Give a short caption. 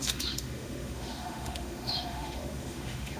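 Wet squelching, small splashes and scattered drips as hands clean freshly caught eels in a plastic basin of bloody water, over a steady low hum.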